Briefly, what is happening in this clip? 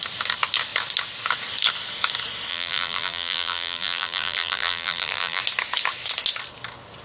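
Aerosol spray paint, Rust-Oleum American Accents, hissing from the can in long runs. The runs are broken by three pauses.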